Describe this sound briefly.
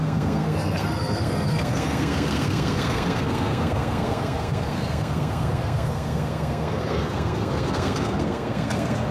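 Busy city-street traffic: the steady noise of large vehicles running close by.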